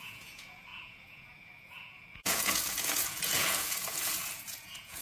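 A hand rummaging through a plate of crispy fried garlic chips, giving a dense dry crunching crackle that starts suddenly about halfway through and lasts a couple of seconds.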